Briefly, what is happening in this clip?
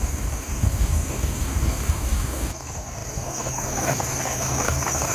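Red stew boiling in an electric hot pot, a steady bubbling with fine crackle.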